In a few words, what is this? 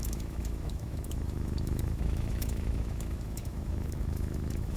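cat purr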